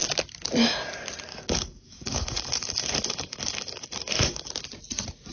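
Mystery-figure packaging being torn and crinkled open by hand: crackling with many small sharp clicks. There is one louder knock about four seconds in.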